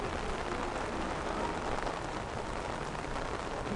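Steady rain falling on a wet city street: an even hiss with a low rumble underneath.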